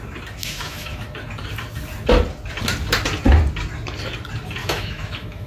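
Mechanical wall clocks ticking, with two louder knocks about two and three seconds in.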